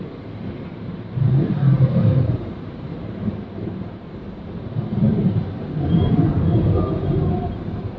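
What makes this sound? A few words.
car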